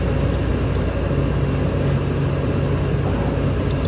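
Steady low rumble of an engine running, with an even drone and no changes in pitch or level.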